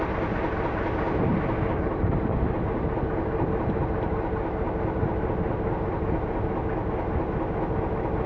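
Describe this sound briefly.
Diesel locomotive running steadily at a standing passenger train, a constant engine hum over a low rumble.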